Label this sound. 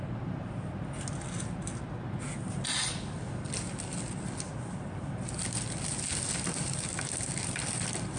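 plastic handling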